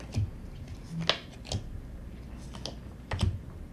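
Tarot cards being handled and laid down onto a spread: a few faint, irregularly spaced clicks and taps as cards are flicked from the deck and set in place.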